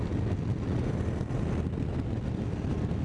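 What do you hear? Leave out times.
Honda X-ADV's 745 cc parallel-twin engine running steadily under way, mixed with wind rushing over the microphone.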